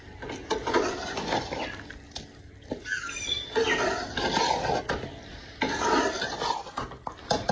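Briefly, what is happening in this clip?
Steel spatula stirring and scraping a thick meat curry in a metal cooking pot, with several sharp metal clinks of the utensil.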